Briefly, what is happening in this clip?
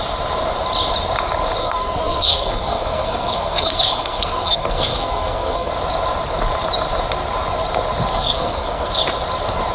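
Small birds chirping over and over in short, high, falling notes, above a steady low hum.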